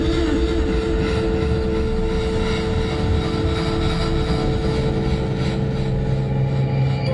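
Loud, steady droning noise with a rumble underneath and a held mid-pitched tone that steps slightly higher near the end. A low hum joins about four and a half seconds in.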